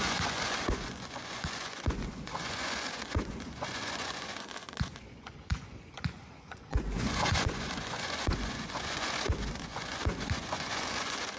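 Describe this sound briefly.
Hardcore Pyro 'Stronzo' 500-gram consumer fireworks cake firing its shots in steady succession.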